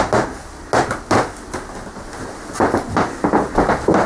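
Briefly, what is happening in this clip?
A run of sharp, irregular clicks and knocks close by in a small wooden room.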